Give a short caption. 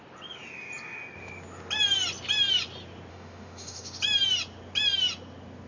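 Blue jays calling.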